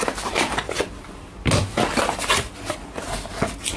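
A folding knife cutting open a small cardboard box, and the box being handled open: scattered light scrapes and clicks of blade and cardboard, with one louder knock a little under halfway through.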